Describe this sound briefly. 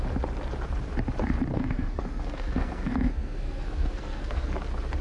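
Jeep Wrangler Unlimited rolling down a rocky dirt road: a steady rumble and crackle of tyres over loose gravel and stones, with the vehicle's low drone beneath.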